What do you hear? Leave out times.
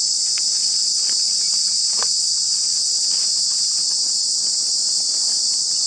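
Cicada singing: a loud, steady, high-pitched buzz that runs on without a break.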